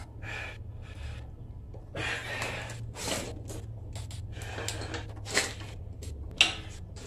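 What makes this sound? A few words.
hand tool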